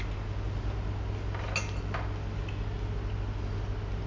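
Spoons and plates clinking a few times during a meal, with one sharper, ringing clink a little under two seconds in, over a steady low hum.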